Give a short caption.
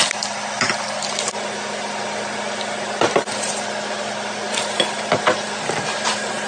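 Dishes and glassware being unpacked and handled on a table: scattered clicks and knocks as pieces are picked up and set down, with brief rustling of plastic bags and wrapping.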